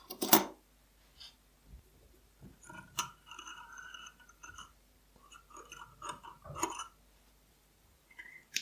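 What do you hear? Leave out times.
Small steel parts of an Astra Cadix revolver's cylinder clicking and scraping as the ejector rod and its spring are fitted into the cylinder by hand. A series of sharp metal clicks.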